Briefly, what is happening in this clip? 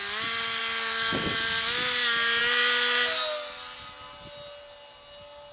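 RC plane's electric motor and propeller, heard from an onboard camera.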